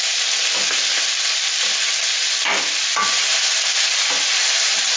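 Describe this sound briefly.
Beef, onions and red pepper frying in a pan with a steady sizzle.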